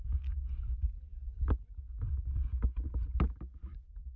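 Underwater sound picked up by a waterproof action-camera housing held just below the sea surface: a heavy, steady low rumble of moving water against the housing, broken by several sharp clicks and splashes.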